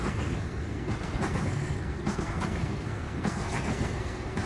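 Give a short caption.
Diesel freight train approaching with its horn sounding a chord.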